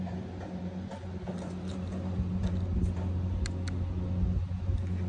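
Small plastic RC car being handled and turned over in the hands, giving a few light clicks and taps, over a steady low hum.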